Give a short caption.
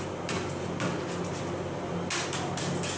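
Two metal spatulas chopping and scraping on a steel ice-cream cold plate, working sapodilla fruit into the ice cream base.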